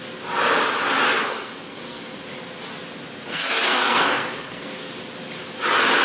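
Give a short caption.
A man's breaths during dumbbell curls.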